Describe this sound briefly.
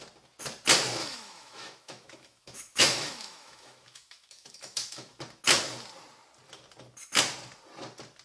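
Cordless power driver with a 5 mm Allen socket running in about ten short bursts, some winding down in pitch, backing out the bolts of a 09A automatic transmission's oil pump.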